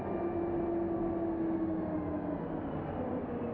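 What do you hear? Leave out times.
City bus running: steady engine and drivetrain noise with a whine that drifts slightly in pitch.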